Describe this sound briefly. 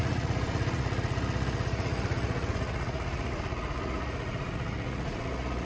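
Yamaha Vity 125 scooter's fuel-injected, air-cooled four-stroke 125cc single-cylinder engine idling steadily.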